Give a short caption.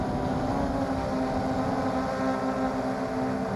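MJX Bugs 3 quadcopter's brushless motors and propellers whining in flight, heard from the camera on board; the pitch shifts up and down as the throttle changes, with a low rumble underneath.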